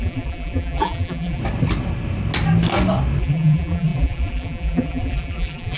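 Scattered small clicks and knocks of hands arranging spruce sprigs around a candle on a tray, the loudest a little after two and a half seconds in and a quick pair near the end.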